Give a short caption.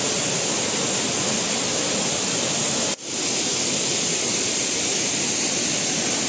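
Rushing water of a tiered waterfall, a steady loud hiss.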